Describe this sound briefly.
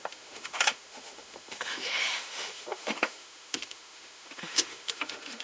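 Irregular small clicks, taps and rustling of hands fitting plastic water tubing and push-fit pipe connectors.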